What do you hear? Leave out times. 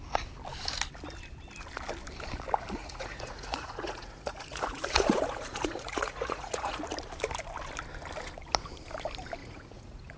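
A hooked trout thrashing and splashing at the surface as it is played in and handled.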